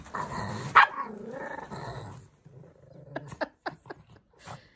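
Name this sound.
dog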